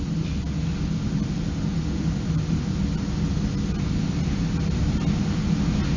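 Steady, loud static-like hiss with a low rumble underneath, with no voice over it.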